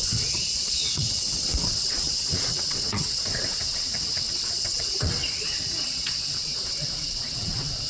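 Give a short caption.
Steady high-pitched chorus of forest insects, with a few short falling bird chirps and scattered light clicks and knocks.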